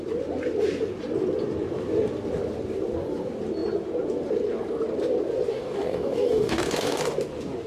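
Many domestic pigeons cooing at once, a steady overlapping coo. A brief rustling burst comes about six and a half seconds in.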